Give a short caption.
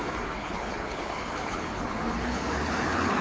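Street traffic noise.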